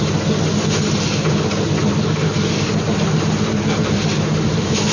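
A machine running steadily with a low, even hum. A short hissing rush comes near the end.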